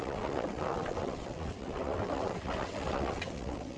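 Wind buffeting the microphone over the rush and slosh of choppy water along the hull of a Hawk 20 day-sailer under sail, swelling and easing with the waves.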